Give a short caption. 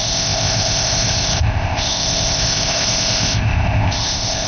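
Electric disc sander running steadily.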